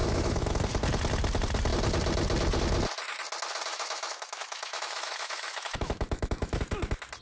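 Rapid automatic gunfire from the mobile game PUBG played on a phone, starting abruptly and running in long fast bursts.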